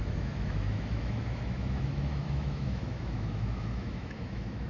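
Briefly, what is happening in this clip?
City street traffic: a steady rumble of cars going by.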